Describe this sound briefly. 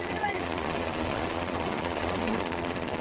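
Diesel tractor engines running steadily at a constant pitch, with men's voices over them.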